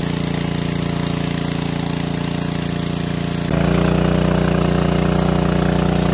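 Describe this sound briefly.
Small engine of a 500cc water pump running steadily.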